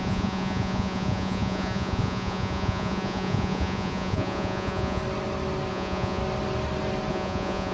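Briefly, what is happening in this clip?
Bakery machinery running: a steady mechanical drone with several steady hum tones over a rushing noise.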